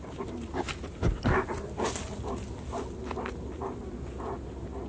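Short animal calls repeating here and there, with a few sharp knocks or crunches about one to two seconds in.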